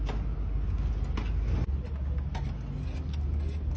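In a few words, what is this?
scraper on tray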